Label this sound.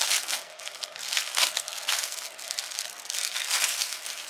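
plastic wrapping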